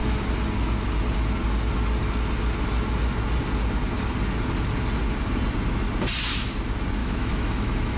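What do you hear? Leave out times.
Old grain truck's engine running as the truck is pulled forward.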